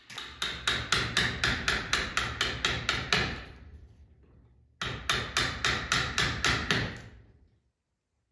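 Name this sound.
hammer and chisel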